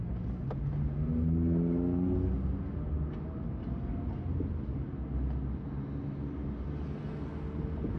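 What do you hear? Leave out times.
Car engine and road noise heard from inside the car: a steady low rumble.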